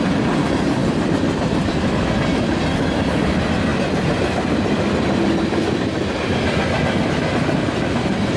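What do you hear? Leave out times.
A long freight train of covered hopper cars rolling past at speed: a steady rumble and clatter of steel wheels on the rails.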